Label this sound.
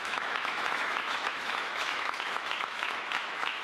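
applause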